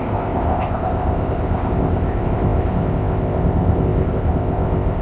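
Miami Metrorail Hitachi railcar running at speed, heard from inside the car: a steady rumble of wheels on rail with an even hum.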